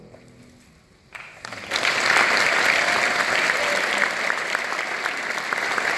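An audience starts applauding after a brief lull, about one and a half seconds in. It builds within half a second to full, steady clapping that carries on.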